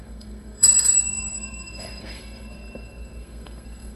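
Chrome desk bell (service bell) struck twice in quick succession by a cat's paw about a second in, its bright ring fading over the next few seconds. The ring is the trained cat's signal asking for a snack.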